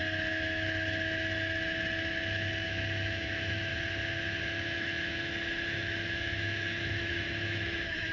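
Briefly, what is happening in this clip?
A Radical SR3 1500 race car's motorcycle-derived four-cylinder engine at full throttle, heard from the cockpit.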